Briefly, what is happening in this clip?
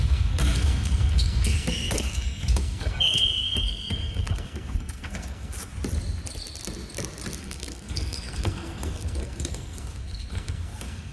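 Indoor neohockey play on a wooden gym floor: sharp clicks of plastic sticks hitting the ball and each other, and running footsteps thudding on the boards.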